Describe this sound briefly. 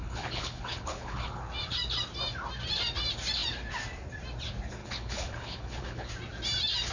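Zebra finches calling in clusters of short, quickly repeated high notes, several times over, with wing flutters as birds move between perches.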